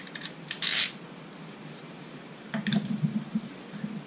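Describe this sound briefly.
Light metallic clicks and clinks of a socket being fitted to the engine's crankshaft bolt and the engine turned over by hand to find top dead centre.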